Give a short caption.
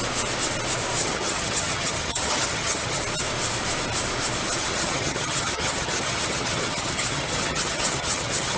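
A makeshift squeegee is rubbed back and forth over a tablet screen protector, pushing the air pockets out from under the film. It makes a steady, fine scraping.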